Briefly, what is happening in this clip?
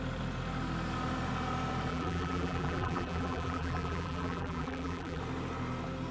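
Kubota compact tractor's diesel engine running steadily as the tractor backs up.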